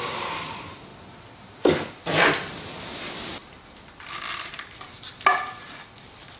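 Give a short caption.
A veneered MDF panel and timber pieces being slid and shifted on a wooden workbench.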